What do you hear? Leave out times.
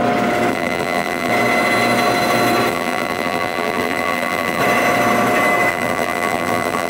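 Bandsaw running and ripping a slab off a bigleaf maple log held on a sled jig.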